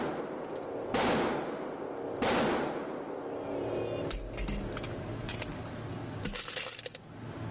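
Three gunshots, roughly one and a quarter seconds apart, each with a long echo off the walls of an indoor shooting range. Lighter clicks and knocks follow in the second half.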